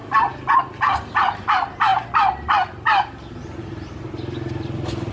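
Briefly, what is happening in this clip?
Domestic turkeys calling: a few loud calls.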